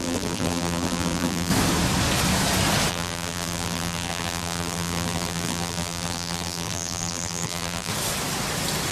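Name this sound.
outdoor ambience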